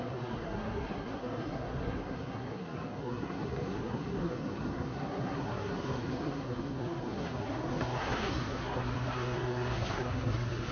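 Atlantic Ocean surf washing steadily onto the beach, with wind buffeting the microphone. About two-thirds of the way in, a low steady hum joins it.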